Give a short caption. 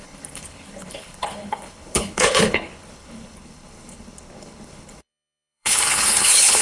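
Chicken pieces in marinade being stirred in a nonstick frying pan with a silicone spatula, with a few knocks against the pan.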